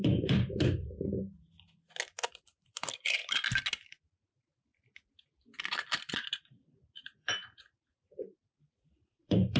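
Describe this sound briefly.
Raw eggs being knocked and cracked open against a glass mixing bowl and their shells pulled apart, a series of separate taps, cracks and clicks.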